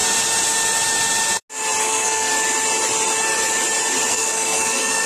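Electric hand mixer running at a steady speed, its wire beaters whisking egg batter in a metal pot: a steady motor whine with a hiss of beaters in the batter. The sound cuts out completely for a split second a little under one and a half seconds in, then carries on unchanged.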